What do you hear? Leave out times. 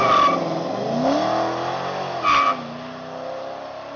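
2004 Pontiac GTO's LS1 V8, with long-tube headers and a Flowmaster cat-back exhaust, revving hard in repeated rises and falls.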